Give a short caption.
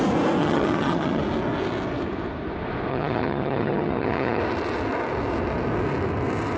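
Delta-wing jet fighter's engines heard as it flies a display overhead.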